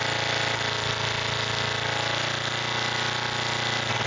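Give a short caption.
Microcosm M12 miniature gas engine running steadily with a fast, even mechanical clatter.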